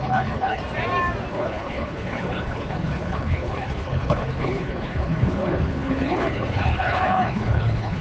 neoscenes: Boy Scout hotdog stand